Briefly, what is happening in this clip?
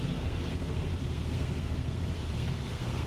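Large supercharged methanol V8 running steadily and loudly under load on an engine dyno. It carries a very big camshaft on low compression, and in this run it makes significantly lower horsepower after fuel was taken out of one cylinder.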